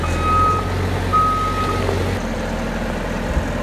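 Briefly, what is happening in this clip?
Caterpillar telehandler's reverse alarm giving two long beeps on one high tone as it backs up.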